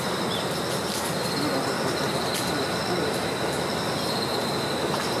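Open-countryside ambience: a steady low rush with a thin, high, broken tone running through it, as from distant birds or insects.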